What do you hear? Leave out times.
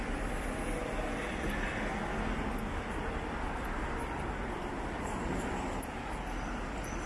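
Road traffic on a city street: cars and a van driving past, a steady hum of engines and tyres on tarmac.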